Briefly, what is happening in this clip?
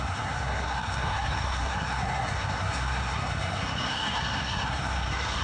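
Land Rover Discovery TD5's five-cylinder turbodiesel engine running at low revs as the truck crawls slowly down a steep slope, a steady low drone with a faint whine over it.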